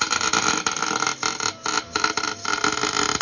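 Wire-feed (MIG) welder arc crackling steadily as it welds the spider gears of a BMW E36 differential solid, locking the diff. The crackle breaks off briefly a couple of times as the welder restarts the bead.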